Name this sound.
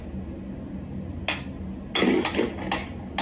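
metronome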